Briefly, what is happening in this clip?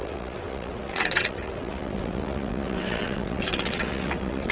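Ratcheting box-end wrench clicking as it is swung back between strokes while loosening a bolt on a car's exhaust pipe.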